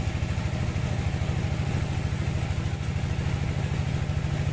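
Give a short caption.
Sawmill log band saw running steadily while its blade rips lengthwise through a large teak log: a steady machine drone with the hiss of the blade cutting the wood.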